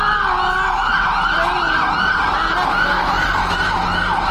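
Emergency vehicle siren in a rapid yelp, its pitch sweeping up and down about three times a second, loud and steady.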